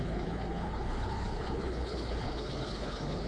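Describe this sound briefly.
Go-kart running at speed, heard from on board, its motor pitch rising and falling again and again as it speeds up and slows down, over a steady low rumble.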